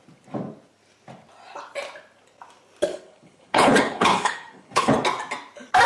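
Boys coughing, gasping and crying out from the burn of a habanero chili. Short coughs come first, then louder outbursts about three and a half seconds in, ending in a long, loud yell.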